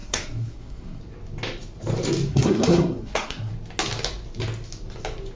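Hands handling and unclipping small plastic parts of a toner cartridge: several sharp plastic clicks, with a louder scraping, rattling stretch about two seconds in.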